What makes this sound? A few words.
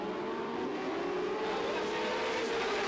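race cars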